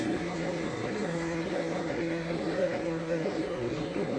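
Steady machine drone with several held tones, running evenly without change.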